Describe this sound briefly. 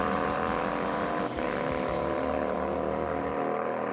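Harley-Davidson touring motorcycle's V-twin under hard acceleration down a drag strip.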